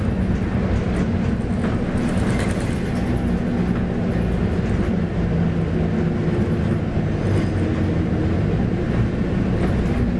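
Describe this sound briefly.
Scania K280UB bus under way, heard on board: its 9.3-litre five-cylinder Scania DC9 diesel runs with a steady drone over road noise, and the engine note shifts in pitch.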